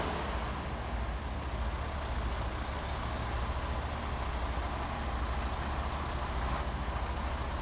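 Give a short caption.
Diesel engine of a Sinotruk HOWO 371 twelve-wheel dump truck running steadily while it drives the hydraulic hoist raising the tipper body.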